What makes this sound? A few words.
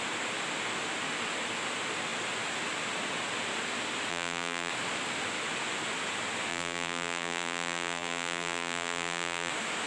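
rain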